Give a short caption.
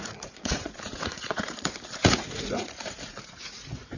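Cardboard trading-card blaster box and its wrapping being torn open and the foil card packs pulled out: irregular crinkling, rustling and tearing.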